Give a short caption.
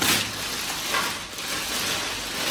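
Clear plastic wrapping crinkling and rustling as it is pulled up off a water-heater tank.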